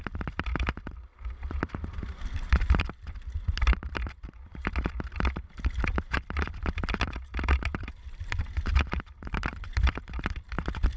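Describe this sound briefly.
Mountain bike ridden fast downhill on a dirt trail. Wind buffets the microphone with a heavy rumble, and dense, irregular rattles and knocks come from the bike as it hits bumps and roots.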